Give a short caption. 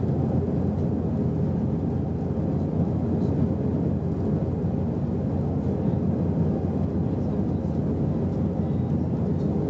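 Steady low roar of an Airbus A319's jet engines and rushing air, heard inside the cabin during the climb-out after takeoff, with a faint steady hum.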